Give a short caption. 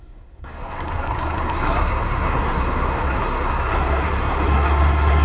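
Diesel tractor engine running with a steady low throb.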